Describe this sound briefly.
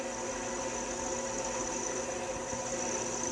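Mini metal lathe switched on with a click.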